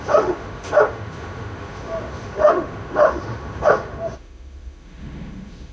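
A dog barking: five short barks, a pair near the start and three closer together around three seconds in, stopping a little after four seconds.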